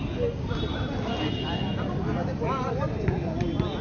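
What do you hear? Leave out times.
Spectators and players talking and shouting, with several sharp slaps of a volleyball being struck during a rally.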